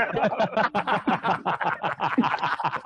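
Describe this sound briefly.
Hearty laughter in rapid bursts, with hand claps mixed in.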